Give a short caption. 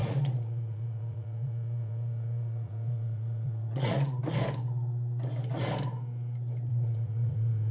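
Electric sewing machine motor running with a steady low hum.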